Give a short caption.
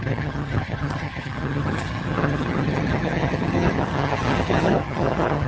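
Wind buffeting the microphone of a camera carried on a moving bicycle, a steady rush that gusts louder several times.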